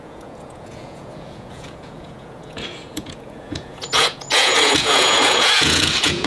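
Ryobi cordless driver sinking a 1-inch screw with a washer into a wooden 2x4 base. It starts about three and a half seconds in and runs for about two seconds, after a quiet stretch with a few light clicks.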